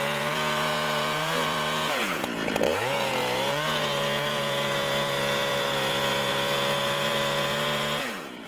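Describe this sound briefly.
Top-handle chainsaw cutting a notch into a maple trunk at full throttle. The engine note sags and climbs back several times as the bar works through the wood.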